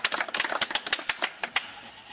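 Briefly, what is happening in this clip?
A small group of people clapping their hands.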